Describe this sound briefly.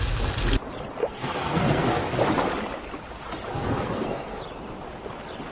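Battered squid pieces deep-frying in a pan of hot oil.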